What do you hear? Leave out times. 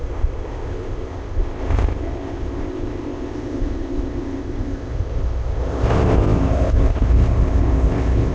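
Ski-Doo 800 E-TEC two-stroke twin snowmobile engine coming off the throttle.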